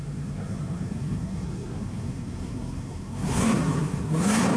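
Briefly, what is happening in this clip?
The Millyard Viper motorcycle's 8.0-litre Dodge Viper V10 engine running and being revved hard.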